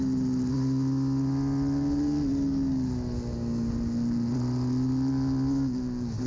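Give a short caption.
A CW 140 pit bike's single-cylinder four-stroke engine at racing pace, heard from onboard: the revs rise and fall through the corners, with several sudden dips at gear changes. Wind noise runs underneath.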